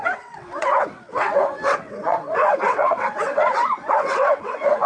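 A team of Siberian huskies in harness barking, yipping and howling all at once, with a long howl at the start. It is the excited clamour of sled dogs held back and eager to start pulling.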